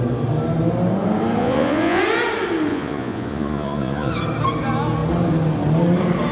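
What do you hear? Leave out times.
Sport bike engine revved up and down over and over.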